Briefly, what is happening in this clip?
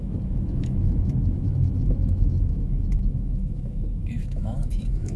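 Steady low rumble of road and engine noise heard inside a moving car's cabin, with a few faint clicks.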